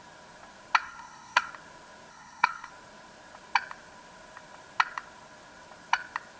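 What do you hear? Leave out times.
Turkey calling.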